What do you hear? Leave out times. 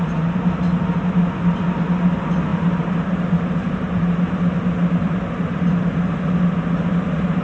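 Running noise inside a Sapporo Tozai Line subway car, a rubber-tyred train, travelling at steady speed through the tunnel. A continuous low hum, even in level, carries a faint higher tone above it.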